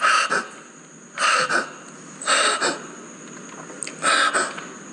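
A man breathing hard close to the microphone: four loud, rasping breaths, each about half a second long, coming roughly every second and a half.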